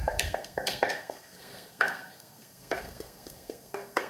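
Wooden spoon scraping and knocking against the inside of a stainless steel saucepan while thick brigadeiro mixture is scraped out. Light taps come in quick succession in the first second, then singly about once a second.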